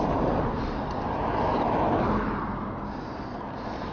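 A van passing in the opposite lane: road noise that swells to its loudest about two seconds in and then fades away.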